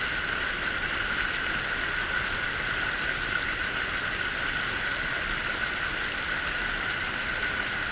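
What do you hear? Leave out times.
Creek water rushing steadily over rocks and a small cascade close by.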